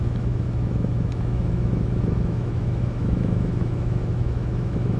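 Steady low rumbling hum at an even level, with no break or change.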